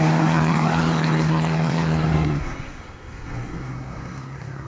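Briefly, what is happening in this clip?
A Ford E450 school bus's 7.3-litre turbodiesel V8 is driven hard past the camera, running loud and steady. It is fitted, by the owner's tongue-in-cheek denial, with a programmer and an aftermarket exhaust.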